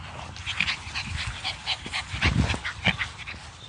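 Bully puppies faintly panting and snuffling as they nose around in the grass, with a soft low thump about two and a half seconds in.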